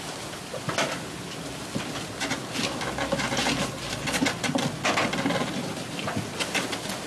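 Ferret kits scrabbling over one another in loose wood shavings: faint rustling and scratching with scattered small clicks, busiest in the middle.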